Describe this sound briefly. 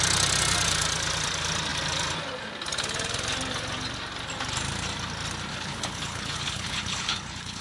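Massey Ferguson 1035 DI tractor's three-cylinder diesel engine running steadily under load while pulling a cultivator through dry soil.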